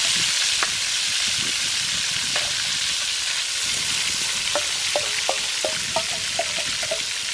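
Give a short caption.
Chicken legs frying in hot oil in a metal wok over a wood fire.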